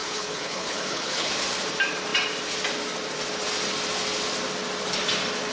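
Coffee roasting plant machinery running with a steady hum, with a few light knocks or clanks about two seconds in and again near the five-second mark.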